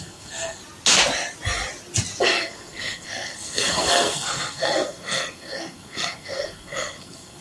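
A person's quick, breathy gasps and wheezes, about three a second, with a sharp knock about half a second in.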